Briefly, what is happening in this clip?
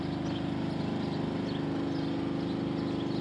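Steady drone of a running motor.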